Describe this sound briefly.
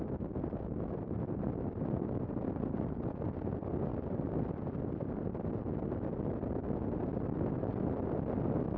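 Wind rushing over the on-board camera's microphone, with the road noise of a BMW R1200 motorcycle riding along a dirt road.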